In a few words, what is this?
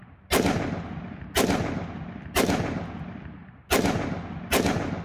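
rifle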